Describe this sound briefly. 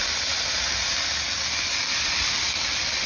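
Bologna and ham slices frying on a hot flat-top griddle.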